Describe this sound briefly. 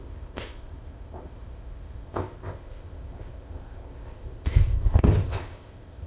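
Room tone with a couple of light knocks.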